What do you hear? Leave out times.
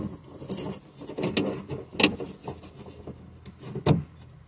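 Irregular clicks, knocks and rustling of a wiring harness and its plastic connectors being handled and fed through a car door.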